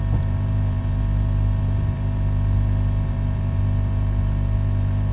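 Steady electrical mains hum with a light hiss underneath, even and unchanging throughout.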